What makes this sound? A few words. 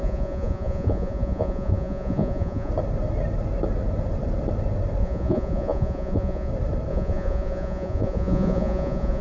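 fireworks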